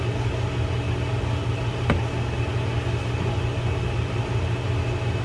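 Steady low hum with a single small metallic click about one and a half seconds in, as a pick works at a spring E-clip on a Newell 235-5 reel's plate.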